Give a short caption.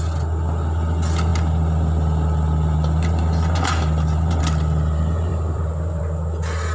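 2014 Hitachi Zaxis 48U mini excavator's diesel engine running steadily under load, with a faint hydraulic whine as it digs and swings its boom. A few sharp clicks and knocks come through.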